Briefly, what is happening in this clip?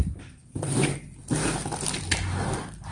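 A plastic courier mailer wrapped around a parcel crinkling and rustling as it is handled and turned over, with a few sharp knocks and clicks in between.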